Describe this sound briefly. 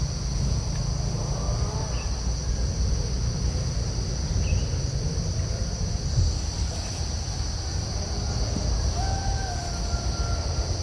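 Insects, crickets or similar, keep up a steady high-pitched drone over a low rumble. Faint chirps come and go, and there are a few sharp clicks.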